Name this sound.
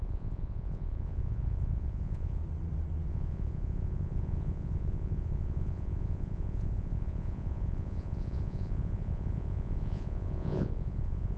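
RV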